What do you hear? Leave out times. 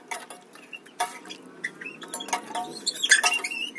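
A metal ladle clinking, knocking and scraping against a steel stock pot while shrimp shells are scooped out and annatto powder is stirred into the broth.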